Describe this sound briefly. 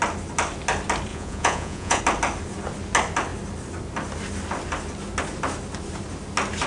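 Chalk writing on a blackboard.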